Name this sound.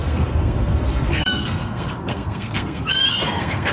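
dog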